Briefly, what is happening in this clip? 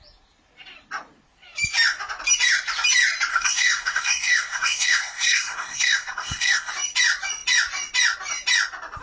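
Francolin (teetar) calling.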